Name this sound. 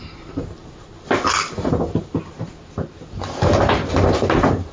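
paper bag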